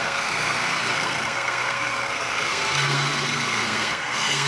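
Motor-driven wood lathe running while a hand-held turning chisel cuts a spinning wooden baluster, a steady hiss of cutting over the motor's low hum. The hum swells twice, about three seconds in and near the end.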